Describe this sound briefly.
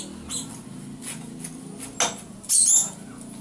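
Knife cutting and scraping through a raw jackfruit's rind and flesh: a run of short, sharp cuts at an uneven pace.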